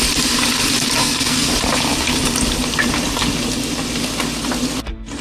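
Wontons deep-frying in hot oil at 350°F in an electric deep fryer: a steady sizzle full of small pops and crackles. The sound breaks off briefly about five seconds in.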